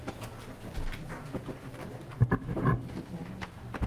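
Hearing-room background noise: scattered small clicks and rustles over a faint low hum, with a few louder muffled knocks about two to two and a half seconds in.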